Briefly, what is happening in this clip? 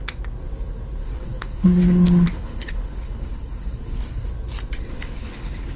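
LEGO plastic parts being handled and pressed together as wheels go onto a small brick-built car: scattered light clicks.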